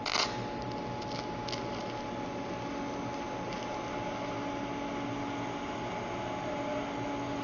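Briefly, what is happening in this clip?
DC TIG welding arc on aluminum plate, running as a steady hum with a faint hiss.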